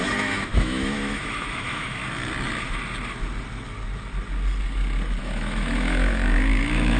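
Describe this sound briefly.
Dirt bike engine picked up by a helmet camera, its pitch rising and falling again and again as the throttle is opened and closed.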